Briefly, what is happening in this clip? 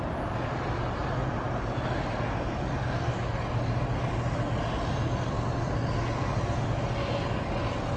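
Steady, even rumble of heavy vehicle noise.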